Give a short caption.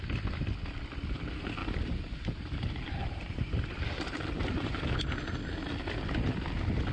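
Riding noise from a downhill mountain bike run: wind buffeting a chest-mounted GoPro's microphones over the sound of the tyres rolling on a leaf-covered dirt trail, with scattered knocks and rattles from the bike.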